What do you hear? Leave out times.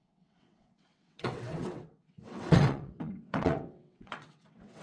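Scattered clicks, knocks and rubbing of metal winch parts and hand tools handled on a workbench during assembly of a chainsaw winch.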